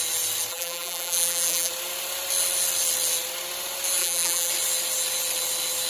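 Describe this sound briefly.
Angle grinder sharpening the steel cutter teeth of a hedge trimmer blade: a steady motor whine under grinding that comes and goes in short bursts as the disc meets each tooth.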